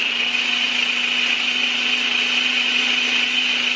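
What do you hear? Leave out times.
Ninja personal blender running steadily at full speed, blending a cupcake batter of bananas, eggs and carob powder: a loud, even motor whir with a steady hum.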